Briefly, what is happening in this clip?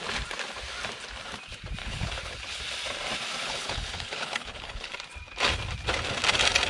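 Livestock feed poured from a paper sack into a wooden trough feeder.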